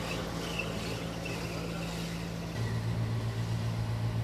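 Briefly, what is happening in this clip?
Metal lathe running with a steady low hum as it turns a stainless steel shaft.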